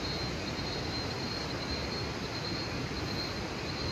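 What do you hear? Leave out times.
Steady rushing of river water, with a thin, steady high tone running above it.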